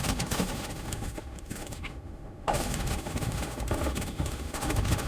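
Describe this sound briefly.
Birds calling around a mesh aviary.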